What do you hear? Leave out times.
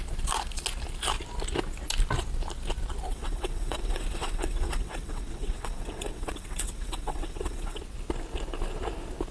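Close-up chewing and biting of fried carp, with scattered small crunches.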